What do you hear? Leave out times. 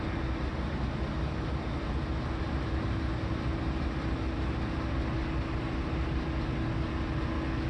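Tugboat's diesel engine running with a steady low drone as it moves empty barges along the river.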